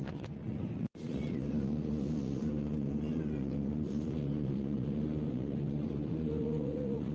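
Steady cabin noise of a jet airliner in cruise: a deep, even rush of engine and airflow. The sound cuts out for an instant about a second in, then resumes unchanged.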